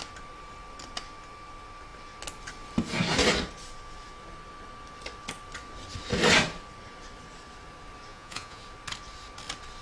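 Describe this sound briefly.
Small embroidery scissors snipping away excess appliqué fabric close to the stitching: a scatter of light clicks.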